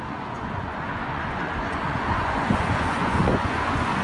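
Street noise of traffic on a wet road, a steady hiss that swells a little through the middle, with wind buffeting the phone's microphone in low, uneven rumbles.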